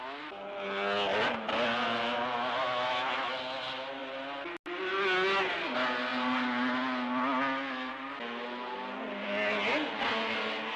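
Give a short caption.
Racing sidecar outfits' engines at full race speed, pitch rising and falling as the machines pass and change gear, with several engines heard at once.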